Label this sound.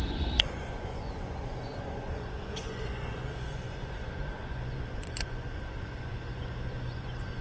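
road traffic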